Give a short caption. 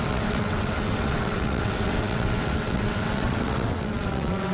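Storm X3 quadcopter's electric motors and propellers whining, recorded from the onboard camera; the pitch rises and falls repeatedly as the throttle changes.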